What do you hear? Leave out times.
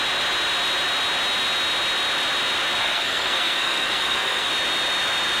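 Jet engine running steadily at power on a thrust test: a loud, even rush with a faint high whine held at a constant pitch.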